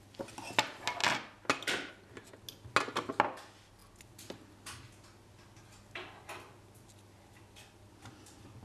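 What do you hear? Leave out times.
Small metal tools and parts clinking and scraping as they are handled and set down.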